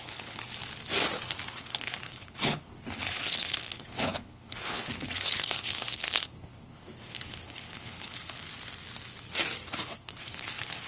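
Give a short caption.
Snow fizz slime, a slime loaded with fake plastic snow, being squeezed and kneaded by hand.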